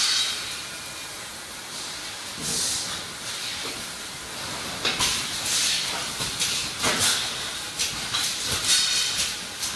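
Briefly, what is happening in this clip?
HM 4000S servo cross-web labeller and its packaging line running.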